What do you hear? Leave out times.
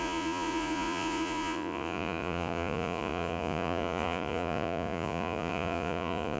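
Broad Street subway train.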